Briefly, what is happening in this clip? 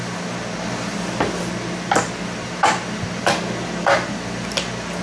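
Slime being pressed, squeezed and poked by hand on a tabletop.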